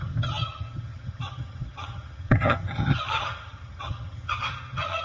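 American flamingos calling: a series of short, nasal, goose-like honks, coming thick and fast about halfway through. Intermittent low rumble and bumps run underneath.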